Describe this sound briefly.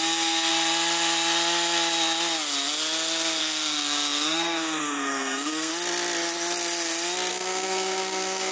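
Stihl 880 chainsaw's big two-stroke engine running at high revs as it cuts into a large oak log, its pitch sagging and recovering again and again as the chain bogs under load.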